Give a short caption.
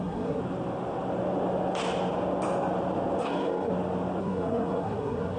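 Elevator car travelling upward: a steady hum from the drive and ride noise, with a few faint clicks from the cab along the way.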